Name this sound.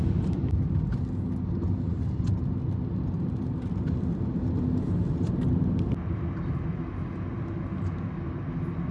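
car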